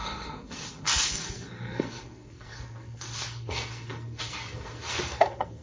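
Plastic engine covers on a C7 Corvette V8 being handled and worked loose, giving a few faint light knocks and rustles over a steady low hum.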